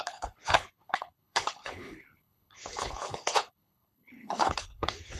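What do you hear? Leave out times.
Paper leaflets and a small instruction booklet handled and flipped close to the microphone: irregular bursts of rustling and crinkling with sharp taps in between.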